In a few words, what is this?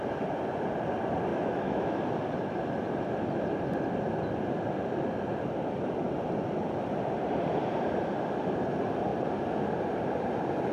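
sea surf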